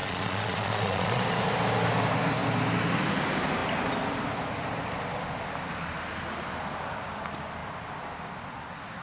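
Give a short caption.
A freight train rolling past.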